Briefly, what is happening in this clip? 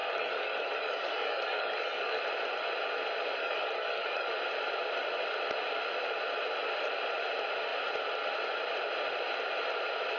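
Loud, steady static hiss like an untuned radio.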